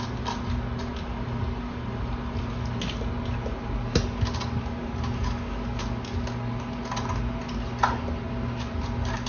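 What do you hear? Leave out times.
A dog crunching and chewing raw celery sticks: irregular crisp snaps and clicks, over a steady low hum.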